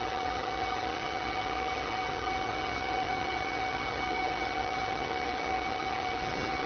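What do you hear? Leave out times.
Steady machine whir, like a fan or blower, with a steady hum tone running through it.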